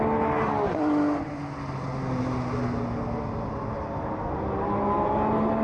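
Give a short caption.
Race cars accelerating past on the main straight, one after another, their engines revving up and shifting up through the gears.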